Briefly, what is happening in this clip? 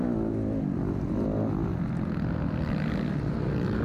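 Dirt bike engine revving hard throughout, its pitch rising and falling constantly with throttle and gear changes, heard from a camera mounted on the bike.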